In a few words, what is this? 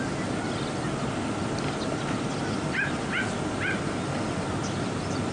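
animal call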